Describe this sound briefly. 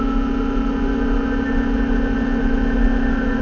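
A steady low drone with a stack of overtones, and fainter higher tones that waver and drift over it.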